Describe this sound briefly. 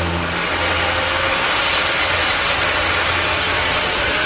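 Airbus A400M Atlas's four TP400 turboprops and eight-bladed propellers running as the aircraft rolls along the runway.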